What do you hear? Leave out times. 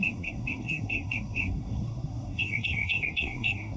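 Songbird chirping in fast trilled phrases, one after another with short gaps, over a steady low background rumble.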